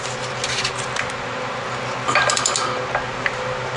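Torque wrench on an engine's flywheel nut: a few sharp metallic clicks, one about a second in and a quick cluster of four or five about halfway through, over a steady low hum.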